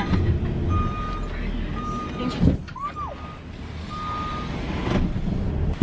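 A passenger van's reversing alarm sounding repeated half-second beeps on one steady high tone over the low rumble of the van's engine as it backs up, heard from inside the cabin. A short gliding squeal comes about halfway through.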